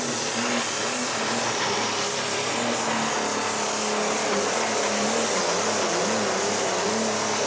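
Turbocharged diesel engine of a New Holland Pro Stock pulling tractor running flat out under full load while it drags the weight-transfer sled down the track. The noise is loud and steady, with the engine note wavering slightly.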